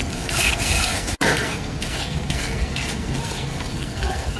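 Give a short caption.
Carrot being shredded into strips with a hand shredder.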